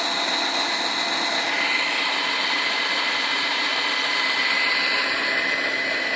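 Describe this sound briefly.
Old 7.2-volt cordless drill running steadily with its trigger held, driving an all-thread shaft and a plastic trolling-motor prop in the water as a makeshift outboard, on batteries that are pretty much worn out.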